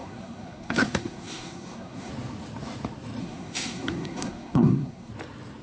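Handling noise from OO-scale model railway tank wagons being moved and picked up: a few light clicks and knocks, the loudest a dull knock about four and a half seconds in.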